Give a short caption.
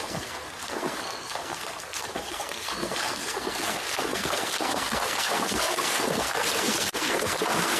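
Bare feet wading and splashing through a shallow stream.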